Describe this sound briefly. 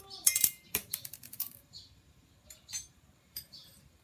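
Light clicks and metallic clinks as a Voile strap's metal buckle and the strap are handled against a Problem Solvers Bow Tie metal strap mount on a bicycle frame.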